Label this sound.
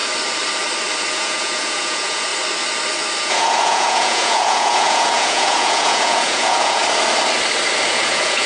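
lathe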